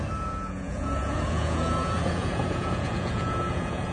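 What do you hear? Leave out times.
Heavy diesel earthmoving machinery running steadily.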